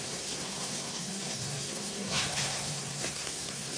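Onion-tomato masala sizzling and crackling steadily as it fries in hot oil in a pot, with two brief louder bursts, one about halfway through and one near the end.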